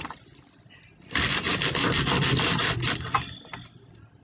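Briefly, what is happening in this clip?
Kitchen knife slicing through bok choy on a plastic cutting board, in bursts of quick back-and-forth strokes with short pauses between them.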